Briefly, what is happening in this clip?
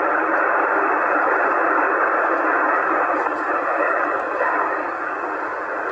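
CB transceiver's receiver hiss on the 27 MHz band.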